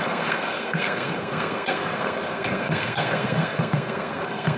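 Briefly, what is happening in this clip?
Wooden spatula stirring chicken in a stainless steel pan of curry, with irregular soft knocks and scrapes against the pan. A faint sizzle of the coconut-milk sauce cooking over high heat runs underneath.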